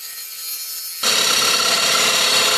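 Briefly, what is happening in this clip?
A bowl gouge cuts into a monkeypod bowl blank spinning on a wood lathe: a rough, steady scraping over the lathe's motor hum.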